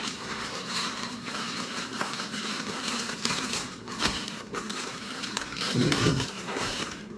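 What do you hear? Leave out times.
Foil-lined fast-food burger wrapper crinkling and rustling as it is peeled off a burger and crumpled by hand.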